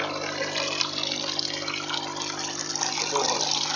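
Water splashing steadily from a PVC pipe outlet into a hydroponic reservoir, the falling stream aerating the nutrient solution, over a low steady hum from the circulating pump motor.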